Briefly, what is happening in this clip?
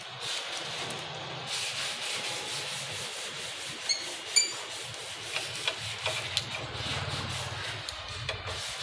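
Hand screwdriver driving wood screws into the edge of a wooden door: a steady rubbing, scraping sound with scattered small clicks.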